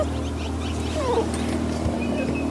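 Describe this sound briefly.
A dog whining softly in a few short, faint whimpers over a steady low hum.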